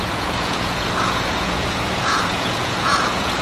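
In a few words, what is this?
bird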